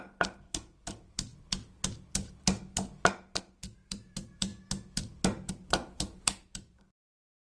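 Wooden pestle pounding green chillies and garlic in a stone mortar: a steady run of sharp knocks, about three or four a second, that cuts off to silence about seven seconds in.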